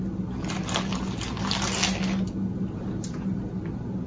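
A person chewing a mouthful of burger, with soft wet mouth sounds and irregular rustles of the burger's paper wrapper. A steady low hum runs underneath.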